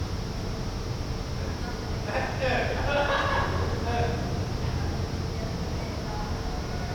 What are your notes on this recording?
"Round midnight last day of students college opening in the time of COVID19" Soundscape, Chapter CXXI of Ascolto il tuo cuore, città. I listen to your heart, city, Saturday, August 1st, 2020, four months and twenty-one days after the first soundwalk (March 10th) during the night of closure by the law of all the public places due to the epidemic of COVID19. Start at 00:28 a.m. end at 01:06 a.m. duration of recording 38’23”, The students college (Collegio Universitario Renato Einaudi) close on this day for summer vacation. Go to following similar situation, Chapter CXXII, first day of college closing.